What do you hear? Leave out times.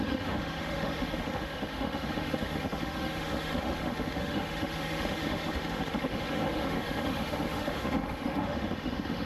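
BMW S1000XR inline-four engine running at steady revs under way.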